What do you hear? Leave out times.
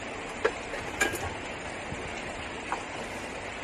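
Heavy rain falling steadily on a car's roof, heard from inside the cabin. Scattered clicks and knocks of a plastic food container, an enamel mug and a knife being handled on a tabletop.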